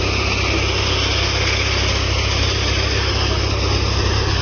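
Swaraj 744 XT tractor's diesel engine running steadily, driving a soybean threshing machine through its PTO: a steady, even low drone with a continuous mechanical hiss over it.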